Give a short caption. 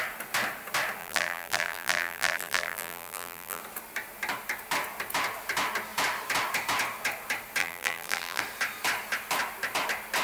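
Hammer blows on a chisel working apart a wooden chair joint.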